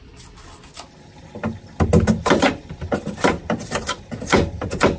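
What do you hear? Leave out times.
Irregular knocking, clicking and scraping of hand tools working at a cut-out in a van's wooden floor, in two busy stretches with a quieter pause between them.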